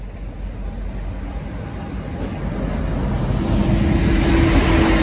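V/Line N class diesel-electric locomotive N460 rolling into the platform, its engine and running gear growing steadily louder as it draws level. A steady hum joins in about three and a half seconds in.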